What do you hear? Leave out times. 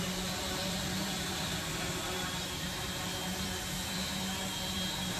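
Electric quadcopter's four motors and propellers hovering, a steady buzzing hum.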